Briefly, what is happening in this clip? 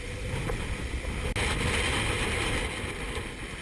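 Gale-force wind buffeting the microphone and breaking seas rushing past the stern of a sailboat running downwind, swelling in hissing surges now and then. A few sharp knocks stand out here and there.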